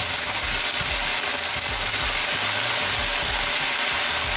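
Kale sizzling steadily in hot olive oil in a pan while the leaves are tossed and turned, with soft knocks of the stirring.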